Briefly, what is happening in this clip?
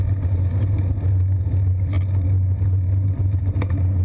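Steady, loud low rumble of a moving bicycle picked up by a seat-post-mounted GoPro Hero 2 in its housing: wind and road vibration, with street traffic behind it. A few short clicks break through from bumps in the road.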